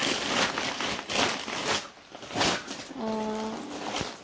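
Plastic snack packaging crinkling and rustling as it is handled, in several bursts with a sharp crinkle about two and a half seconds in.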